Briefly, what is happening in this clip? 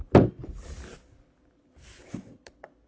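Knocks, clicks and scraping of a hard black briefcase-style card box being handled and worked at with scissors.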